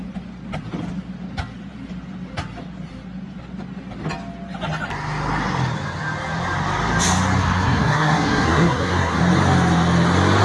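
A few sharp knocks over a low engine hum. Then, about four and a half seconds in, a coach bus's engine takes over, running louder and wavering in pitch as the bus works along a rough dirt road. A brief hiss comes about six and a half seconds in.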